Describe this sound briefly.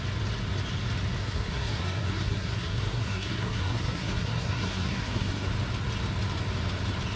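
John Deere CH570 sugarcane harvester and Isuzu Deca 320 cane truck working side by side: heavy diesel engines running steadily under load, with a thin steady whine above the engine note. The sound grows slightly louder as the machines come closer.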